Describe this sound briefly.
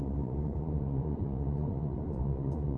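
Cabin noise of a Boeing 737-900ER taxiing: a steady low rumble from its CFM56 jet engines.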